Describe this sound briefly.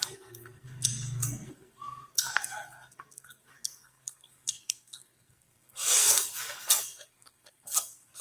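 A person slurping rice vermicelli noodles.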